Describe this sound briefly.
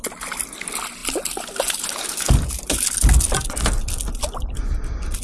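Water splashing and trickling around a kayak, with small knocks.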